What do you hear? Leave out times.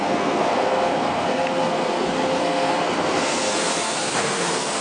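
C90-250kJ fully hydraulic 10-ton closed die forging hammer working a hot forging.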